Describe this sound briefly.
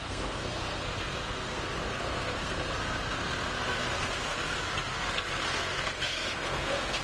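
Four-wheel-drive off-road vehicles' engines running under load as they drive through a muddy, snow-covered track, a steady rumble mixed with tyre and mud noise.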